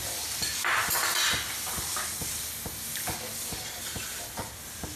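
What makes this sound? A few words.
stirring spoon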